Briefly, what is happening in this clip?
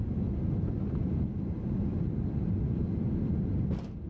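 Cabin noise of a Boeing 767-300 on its takeoff roll and climb-out, heard from a window seat over the wing: a steady, loud roar of the engines at takeoff power.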